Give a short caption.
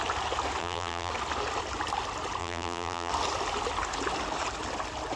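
Water churning steadily with many small splashes as a crowd of fish thrashes at the surface of a pond, feeding on scattered fish feed.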